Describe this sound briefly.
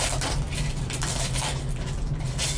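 Foil wrapper of a Panini Obsidian football card pack being crinkled and torn open by hand.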